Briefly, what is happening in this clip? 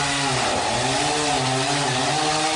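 Engine noise with a wavering pitch over a heavy hiss.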